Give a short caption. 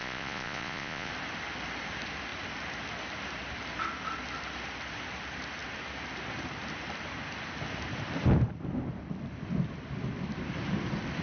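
Steady rain falling on wet ground and leaves.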